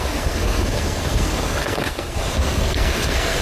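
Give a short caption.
Steady wind-like noise on the microphone, with a few separate dull thumps of footsteps on sheet-metal roof panels.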